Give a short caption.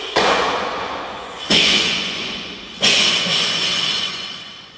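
Loaded barbell with bumper plates dropped onto a wooden lifting platform.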